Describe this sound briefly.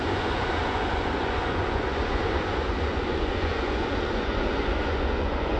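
Boeing 777F freighter's twin GE90 turbofan engines at takeoff power during the takeoff roll.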